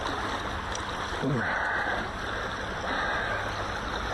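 Steady rush of river current, with three short sloshing swells of water about a second and a half apart.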